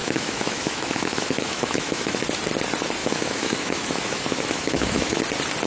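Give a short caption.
Steady rain falling on trees and undergrowth, with many separate drops striking close by, over a steady high thin whine.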